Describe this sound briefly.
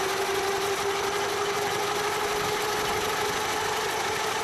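Burrell double-crank compound road locomotive running along a paved road at speed.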